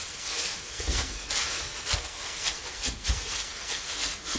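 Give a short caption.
Loose wood shavings rustling and crunching as feet shuffle through them and spread them over a coop floor, with scattered soft footstep thumps.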